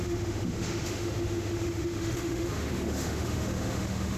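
A steady, low mechanical drone, like an engine or machinery running. A humming tone within it gives way to a lower hum about three seconds in.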